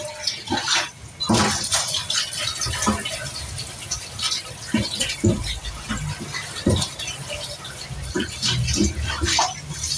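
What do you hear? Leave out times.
Dishes being hand-washed in a stainless-steel sink.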